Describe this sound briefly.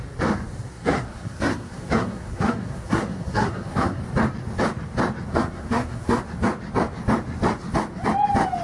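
Steam locomotive hissing steam briefly.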